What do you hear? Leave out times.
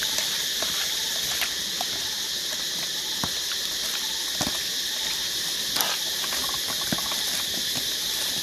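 A steady high-pitched insect chorus droning without a break.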